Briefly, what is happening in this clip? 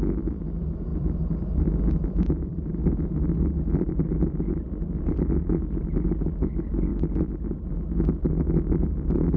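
Wind rushing over a GoPro's microphone on a bicycle descending at about 40 km/h, heard as a steady muffled rumble, with tyres on rough, cracked asphalt.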